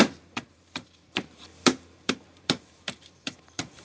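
Hands slapping and patting a rubber floor mat onto a scooter's floorboard, pressing it down onto contact cement. The sharp slaps come steadily, about two to three a second.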